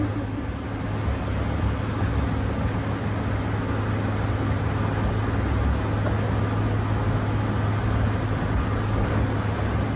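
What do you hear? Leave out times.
Mount Washington Cog Railway train climbing.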